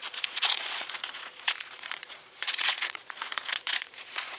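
A fabric stuff sack rustling and crinkling in irregular bursts as a hand works it open.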